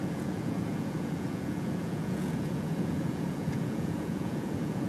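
Steady road and engine noise of a car driving at a constant speed, heard from inside the cabin as an even low rumble.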